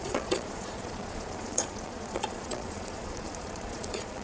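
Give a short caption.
Beaten eggs and cottage cheese go into foaming butter in a small pan, which sizzles steadily.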